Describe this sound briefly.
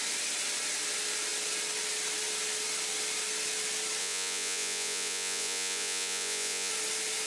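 Large sawmill band saw ripping lengthwise through a huge mahogany log: steady, loud sawing noise.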